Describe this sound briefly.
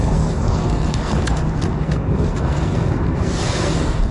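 Wind rumbling on the microphone.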